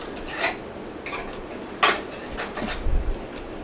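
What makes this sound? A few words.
plastic card sleeve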